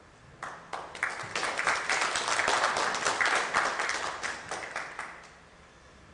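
Audience applauding. It starts with a few separate claps, builds to full applause and dies away about a second before the end.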